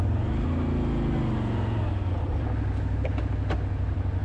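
ATV engine running while being ridden across rough ground, its pitch rising and falling once about a second in. Two sharp clicks or knocks come near the end.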